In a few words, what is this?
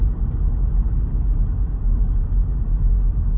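car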